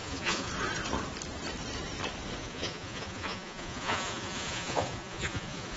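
Kimchi jeon, a Korean kimchi pancake, being torn apart by hand: faint, scattered soft crackles and ticks over a near-silent room.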